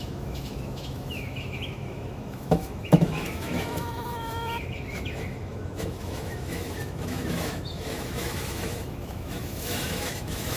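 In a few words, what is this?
scraper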